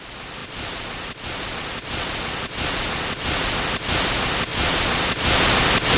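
White-noise static swelling louder in steps, broken by a brief dropout about every two-thirds of a second, like a rhythmic noise build-up.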